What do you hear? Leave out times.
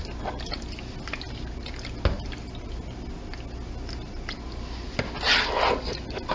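A serving spoon scooping sauce-coated pasta from a plastic bowl into a glass baking dish: scattered clicks and knocks of the spoon.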